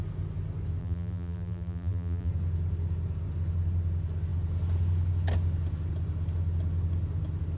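Car engine running steadily, a low drone heard from inside the cabin while driving. One sharp click comes about five and a half seconds in, followed by a few faint, quick ticks.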